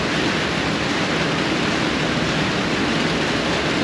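Rain falling on a corrugated metal roof: a steady, even hiss.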